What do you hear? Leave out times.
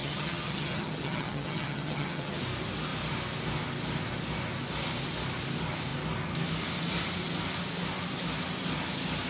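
Airless spray gun on an extension wand hissing steadily as it sprays ceramic insulation coating onto metal wall panels.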